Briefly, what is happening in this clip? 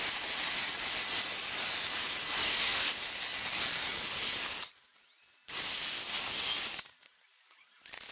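Wood lathe running with a large red mallee burl spinning on it, a steady loud noise with a faint high whine.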